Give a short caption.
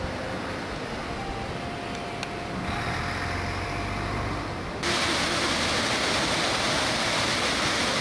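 Water pouring over a curved, stepped river weir.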